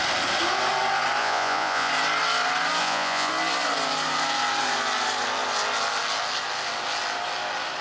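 Two Stock-class drag racing cars' engines running at full throttle down the quarter-mile side by side, with a dip in pitch about three and a half seconds in. The sound fades near the end as the cars pull away down the track.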